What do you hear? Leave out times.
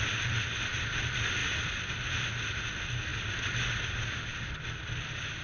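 Bajaj Pulsar 200 NS single-cylinder motorcycle ridden at speed: wind rushing over the microphone with the engine's low drone beneath.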